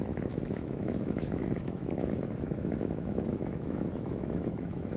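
Wind buffeting the camera microphone during an outdoor walk: a steady, loud rumbling noise with a few faint ticks above it.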